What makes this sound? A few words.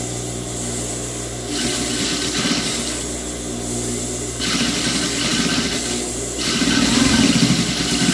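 sewing machine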